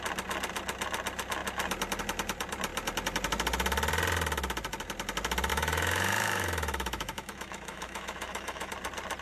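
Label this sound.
diesel engine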